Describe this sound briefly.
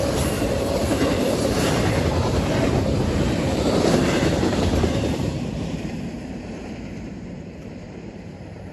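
Tail end of a double-stack intermodal freight train passing over a grade crossing.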